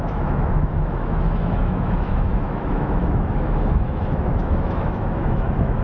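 Steady, loud rumble of road traffic on the highways below, a constant noise heaviest in the low end, with no single vehicle standing out.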